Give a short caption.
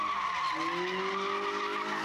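A car doing donuts: the tyres squeal without a break while the engine is held at high revs.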